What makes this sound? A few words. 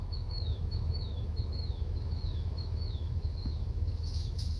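bird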